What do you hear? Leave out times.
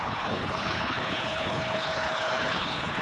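Boeing 757 jet engines at approach power as the airliner descends with its gear down: a steady whine over broad engine noise.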